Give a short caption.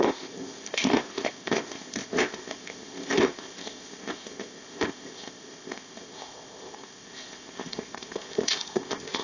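Crunchy cream-filled wafers being bitten and chewed close to a small microphone.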